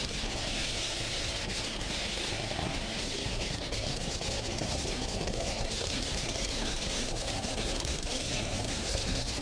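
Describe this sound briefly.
Go-kart engine running at speed through a lap, largely buried under heavy wind noise on the onboard microphone.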